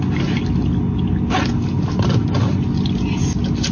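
Raw shucked oysters being tossed by hand in a wet stainless mesh strainer during a lemon rinse after a vinegar wash: squishing and dripping, with a few sharp clicks from the strainer, over a steady low hum.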